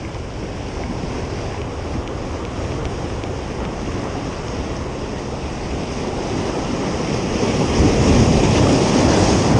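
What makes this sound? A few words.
ocean waves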